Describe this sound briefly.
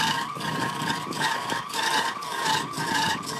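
A wood lathe runs with a steady whine while a hand-held turning tool cuts into a spinning raw log, making rapid, irregular scraping and chattering as chips fly off.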